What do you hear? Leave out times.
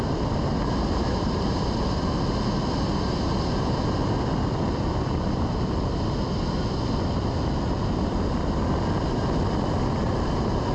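Steady rush of airflow and wind buffeting the microphone of a rigid-wing hang glider in flight, with a faint steady tone beneath it.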